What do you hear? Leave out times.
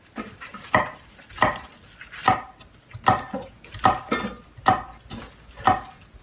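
Kitchen knife chopping vegetables.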